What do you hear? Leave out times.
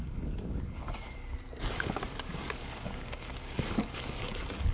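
Plastic trash bags rustling and crinkling as they are pushed around inside a dumpster, with scattered knocks and clicks.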